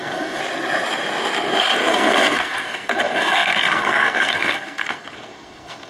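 Skateboard wheels rolling on asphalt, getting louder, with one sharp clack a little over two and a half seconds in. The rolling then fades out near the end.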